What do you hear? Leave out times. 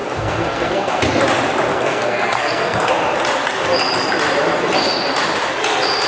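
Table tennis balls clicking off bats and tables at several tables at once, short sharp pings scattered all through, over a steady murmur of players' voices in a large sports hall.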